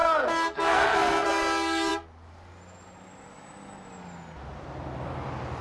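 A vehicle horn sounds with a chord of several steady tones for about a second and a half, then cuts off sharply about two seconds in. It is followed by the low steady hum of a coach bus engine that slowly grows louder.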